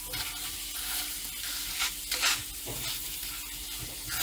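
Metal spoon spreading cooked beans over dry-roasted nopal paddles in a hot pan, with a soft sizzle and a few brief scrapes of the spoon.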